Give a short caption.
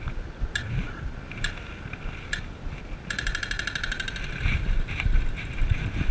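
Audible pedestrian crossing signal ticking at a Dutch traffic light.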